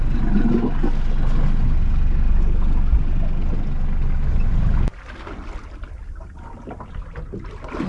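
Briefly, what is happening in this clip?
Steady low rumble of wind on the microphone aboard a small boat at sea.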